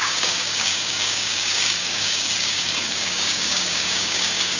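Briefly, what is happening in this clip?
Beef cubes sizzling as they fry in curry paste and oil in a frying pan. The meat is stirred with a spatula.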